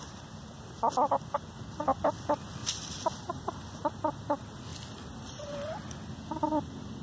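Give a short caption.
Hens clucking while they dust bathe together.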